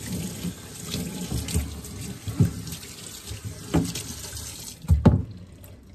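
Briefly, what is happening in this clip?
Tap water running from a hose into a utility sink, rinsing Evapo-Rust off a cast-iron exhaust manifold as it is scrubbed, with knocks of the heavy manifold against the sink.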